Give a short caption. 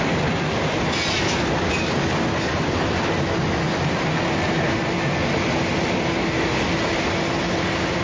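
Freight train rolling past.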